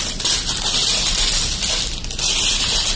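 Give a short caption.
Small plastic bags of diamond painting drills crinkling as they are handled, a light rustle with a few soft ticks.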